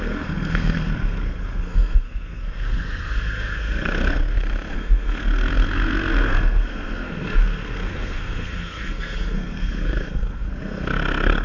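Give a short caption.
Motocross bike engine revving hard as it is ridden around a race track, rising and falling in pitch through throttle changes and gear shifts, heard from a helmet-mounted camera.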